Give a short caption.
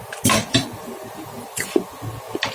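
Close-up eating sounds: quiet chewing.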